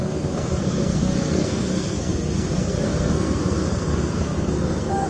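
Steady low rumbling background noise, with a brief faint chirp about five seconds in.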